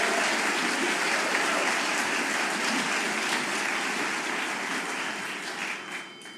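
Audience applauding, the clapping dying away near the end, followed by one short vocal sound.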